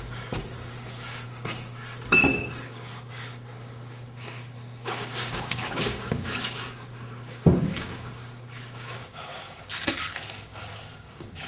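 Scattered knocks, clinks and handling noises of objects being moved about, over a low steady hum. There is a short ringing clink near the start and the loudest thump about seven and a half seconds in.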